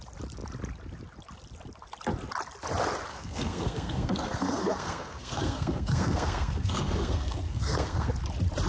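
Water splashing and sloshing around a canoe being paddled upriver, with wind rumbling on the microphone. It gets louder about three seconds in.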